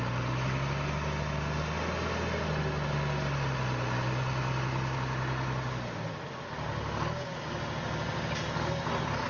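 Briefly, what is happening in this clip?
Heavy diesel engines of a dump truck and road machinery running, their pitch rising and falling as they rev.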